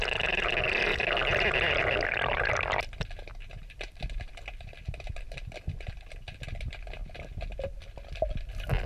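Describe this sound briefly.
Underwater sound of exhaled air bubbles rushing past the camera's microphone.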